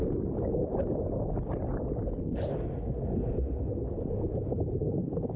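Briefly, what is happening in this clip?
Breaking surf and whitewater rushing over a capsizing kayak, with wind buffeting the microphone.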